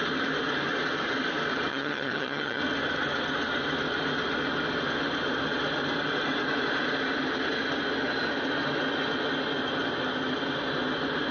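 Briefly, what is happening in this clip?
Freight cars of a passing train rolling by on steel rails: a steady, unbroken noise of wheels running on the track.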